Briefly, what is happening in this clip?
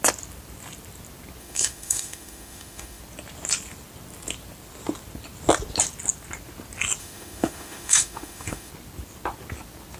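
Close-miked eating of roast chicken wings: irregular bites, crunching and chewing, made of many short, sharp clicks and crackles.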